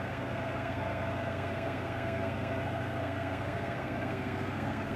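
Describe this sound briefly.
Portable bandsaw mill's small gas engine idling steadily, not under load.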